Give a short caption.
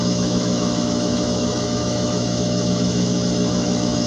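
Steady low electrical hum with an even background hiss.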